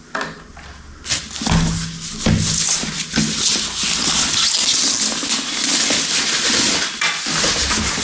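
Rustling and crinkling of the white bag around an SMK full-face motorcycle helmet as the helmet is pulled out of it, with two dull knocks about one and two seconds in from the helmet being handled.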